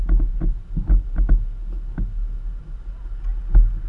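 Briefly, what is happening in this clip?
Handling noise from a small hand-held camera.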